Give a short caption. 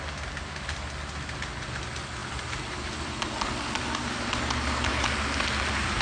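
Model freight train rolling past on its track.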